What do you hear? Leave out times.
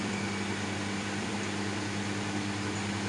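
Idling engine: a steady, even low hum.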